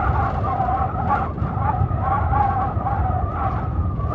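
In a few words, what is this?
wind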